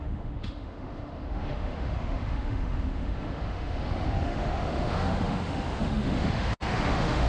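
An Iveco refrigerated box truck's diesel engine approaching head-on and growing louder as it draws close, over a steady wind rumble on the microphone from the camera's own movement. The sound cuts out for an instant near the end.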